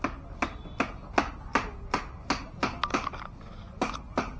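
Hammer blows, a quick steady series of sharp ringing knocks at about three a second, with a short break about three and a half seconds in.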